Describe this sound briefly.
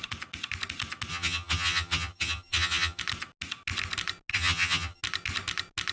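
Typing on a computer keyboard: a fast, dense run of key clicks broken now and then by short pauses.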